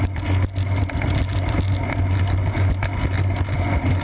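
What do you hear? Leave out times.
Steady, loud low rumble of vibration and wind noise picked up by a seat-post-mounted GoPro Hero 2 as the bicycle rolls along a concrete path.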